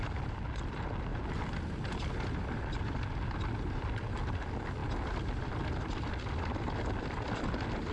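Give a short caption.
Wind buffeting the action camera's microphone, with knobby tyres rolling over a rocky dirt trail as a Trek Rail electric mountain bike is ridden downhill.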